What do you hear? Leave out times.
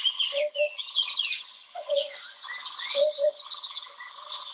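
Recording of a hoopoe calling, played through a phone's speaker.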